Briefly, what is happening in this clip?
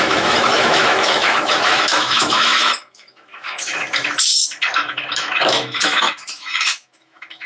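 Carbon-steel latch plates clinking and clattering against each other and against the steel die as they are handled, pressed and stacked. The noise comes in irregular bursts full of sharp metallic clicks, separated by short pauses.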